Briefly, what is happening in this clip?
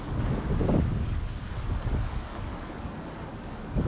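Wind buffeting the microphone in uneven gusts, heavy low rumble rising and falling, over the sound of cars on the street alongside.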